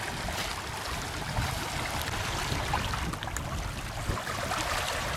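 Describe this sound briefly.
Small waves lapping and washing in shallow sea water, with wind rumbling on the microphone at times.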